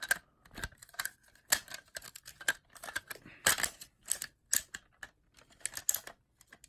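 Irregular sharp clicks and clacks of hard plastic toy parts being shifted and snapped into place on the King Tiger transforming robot toy, during its change into warrior mode.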